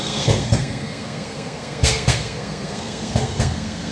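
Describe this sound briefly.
City buses and a tram passing on the street.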